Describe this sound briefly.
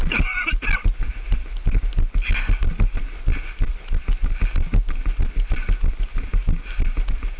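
A runner's footfalls jolting a body-worn action camera in a fast, steady rhythmic thumping, stride after stride, with a low rumble on the microphone.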